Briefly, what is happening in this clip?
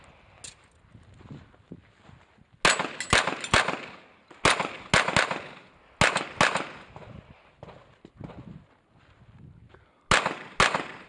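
A competition pistol fired in quick strings of several shots during a USPSA/IPSC stage run.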